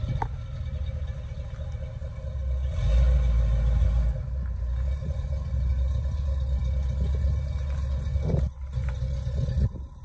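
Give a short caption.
1977 Chevrolet C20 pickup's 454 big-block V8 running as the truck rolls slowly along.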